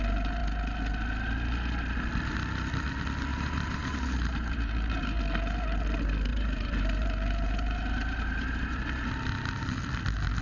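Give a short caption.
Go-kart engine heard on board.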